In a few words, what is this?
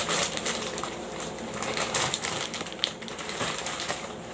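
plastic bag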